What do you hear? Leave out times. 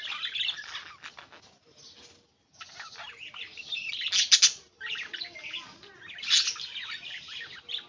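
A group of budgerigars chattering and warbling: a dense run of fast chirps with short pauses.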